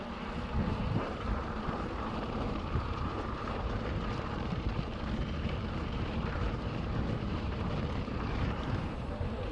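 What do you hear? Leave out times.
Wind buffeting a camera microphone while riding a mountain bike, a steady rushing noise.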